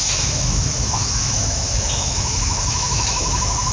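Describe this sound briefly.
Forest ambience: a steady, high insect drone.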